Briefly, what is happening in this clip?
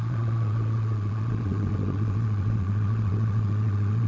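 2020 Dodge Charger SRT Hellcat Widebody's supercharged 6.2-litre HEMI V8, cold-starting through its stock exhaust.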